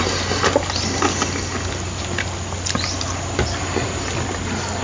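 A cat chewing fried potatoes from a small dish, heard as faint, irregular clicks of eating.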